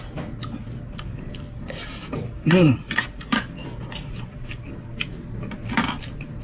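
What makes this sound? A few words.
cutlery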